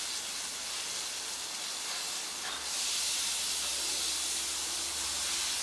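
Beef smash-burger patty sizzling on a hot Blackstone flat-top griddle. The sizzle gets louder about two and a half seconds in, as the patty is turned over with a metal spatula.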